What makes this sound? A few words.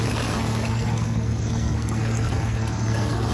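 motorboat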